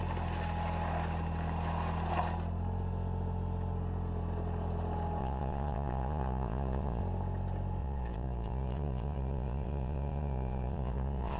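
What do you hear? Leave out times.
Takeuchi TB014 mini excavator's diesel engine running steadily with a hydraulic whine.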